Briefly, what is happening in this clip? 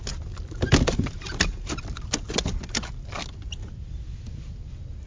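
Quick run of clicks and knocks from handling in a plastic fishing kayak while a hooked smallmouth bass is landed.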